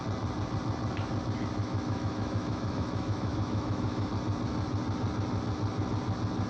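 Steady low background hum with a faint, even low pulsing, and one faint click about a second in.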